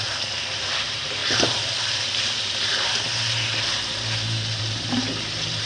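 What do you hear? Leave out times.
Onion-and-spice masala frying in hot oil in a karahi.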